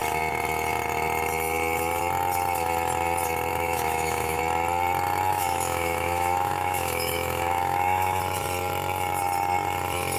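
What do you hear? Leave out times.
Backpack brush cutter engine running at high speed, its pitch rising and falling over and over as the throttle is worked, while its round toothed disc blade cuts through tall weeds and grass.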